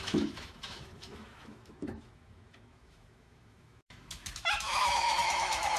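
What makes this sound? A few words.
dog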